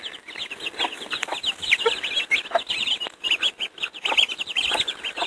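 Baby chicks peeping in rapid, high, falling chirps, many overlapping, with a few lower clucks from the adult chickens among them.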